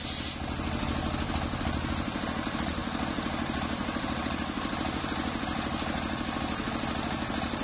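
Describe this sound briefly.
Stationary single-cylinder diesel engine running steadily, belt-driving a circular saw blade.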